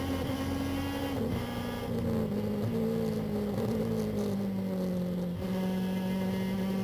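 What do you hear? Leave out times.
Lexus IS race car's engine heard from inside the cockpit, running hard at high revs. The engine note climbs and falls repeatedly as the car accelerates, lifts and shifts, over road and wind noise.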